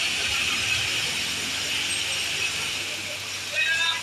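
Asphalt paver's engine running steadily during road paving, a constant mechanical drone, with people's voices near the end.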